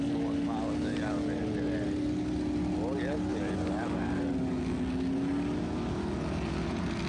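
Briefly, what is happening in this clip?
Suzuki Samurai's small engine working under load as it pushes through deep mud, its pitch rising, dipping briefly a few times with the throttle and holding steady between.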